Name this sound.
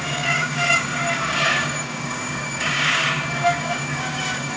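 furnace burner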